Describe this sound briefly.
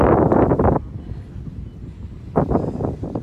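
Wind buffeting the microphone in gusts.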